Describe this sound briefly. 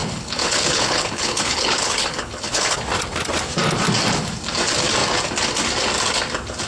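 Plastic zip-top bags crinkling and rustling, with small items clicking and knocking on a hard tabletop as a bag of camping gear is emptied and sorted.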